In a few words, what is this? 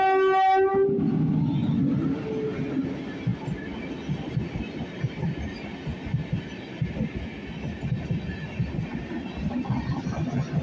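passing train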